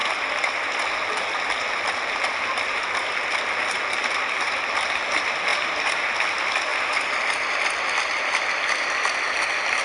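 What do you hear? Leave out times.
Concert-hall audience applauding steadily, a dense, even clapping that keeps up without a break.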